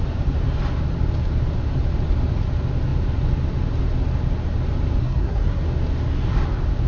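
Steady low rumble of a car's engine and tyres at road speed, heard from inside the cabin through a windscreen dashcam. Two faint brief swishes of oncoming cars passing, about half a second in and again near the end.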